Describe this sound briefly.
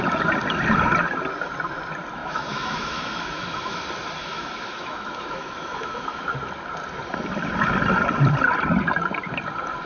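Scuba diver breathing through a regulator underwater.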